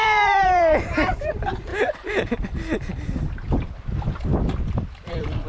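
A man's long shout, falling in pitch over about a second, then broken, excited talk, over a steady low rumble of wind buffeting the microphone.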